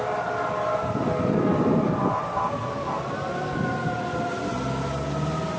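Approaching fire apparatus siren, its pitch falling slowly, sweeping back up about two and a half seconds in, then falling again. Passing traffic makes a louder rush of noise a half to one and a half seconds in.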